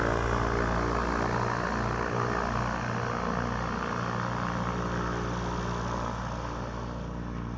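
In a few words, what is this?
airboat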